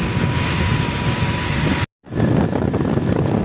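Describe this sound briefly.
Motor vehicle moving along a road: its engine runs with a steady whine over loud wind rumble on the microphone.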